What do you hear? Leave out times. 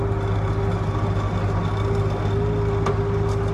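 Skid steer engine running at a steady speed with a constant hum, driving a small hydraulic winch that is pulling in a log.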